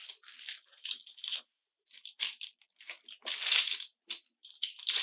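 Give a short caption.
Baking paper crinkling and rustling in short, irregular bursts as hands handle it while pressing and lifting pastry layers.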